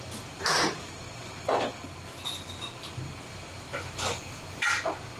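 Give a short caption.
Stainless steel chopsticks clicking and scraping against stainless steel noodle bowls and dishes while cold noodles are eaten, with scattered light clinks and a few brief louder eating sounds.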